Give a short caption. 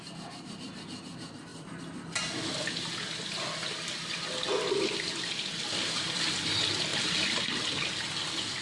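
Steel wool scrubber rubbing on a stainless steel pot.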